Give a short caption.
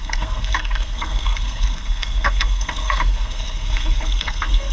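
Lake water sloshing and splashing along a Hobie 16 catamaran hull under sail, over a steady low rumble.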